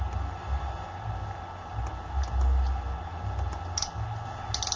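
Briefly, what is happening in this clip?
Clicking and handling noise from a computer being worked: scattered light clicks over low, irregular knocks and rumble.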